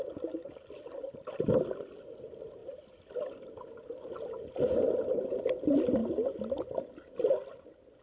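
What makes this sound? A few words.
water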